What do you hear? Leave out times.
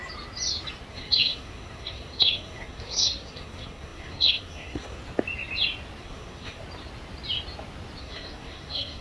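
A bird outside chirping over and over.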